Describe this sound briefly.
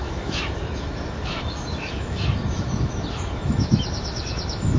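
Greylag geese honking in flight.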